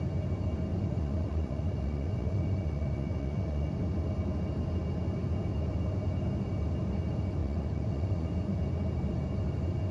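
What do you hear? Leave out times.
Steady cabin noise inside an airliner on descent, flaps extended: a low rumble of engines and rushing air, with faint steady whining tones above it.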